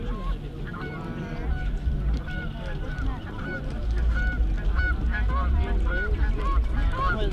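Geese honking, a long run of short calls. Under them, a low rumble swells from about one and a half seconds in.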